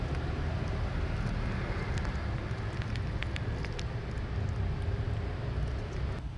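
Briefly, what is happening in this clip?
Steady low rumble of outdoor background noise.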